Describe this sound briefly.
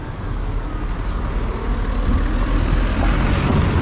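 Town street traffic.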